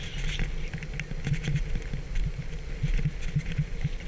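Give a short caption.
Steady hiss and scrape of snow under a rider sliding down a groomed trail, heard from a helmet-mounted camera, with irregular low knocks from bumps jolting the helmet.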